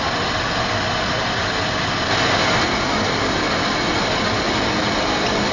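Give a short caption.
Steady, even background noise of a large industrial workshop hall.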